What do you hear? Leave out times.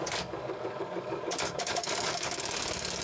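Olivetti Lexikon 82 electric typewriter being typed on, its motor humming steadily under quick runs of key strikes.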